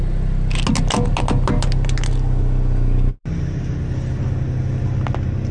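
A car tyre crushing something brittle on asphalt: a quick run of sharp cracks and crunches. After a short break, a car engine running low and steady as the tyre rolls slowly onto a soft rubber prop, with only a couple of faint clicks.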